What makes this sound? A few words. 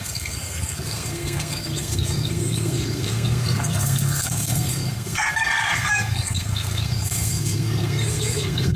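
chicken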